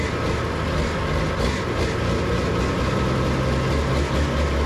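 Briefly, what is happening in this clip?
International Harvester pulling tractor's engine running at a steady speed.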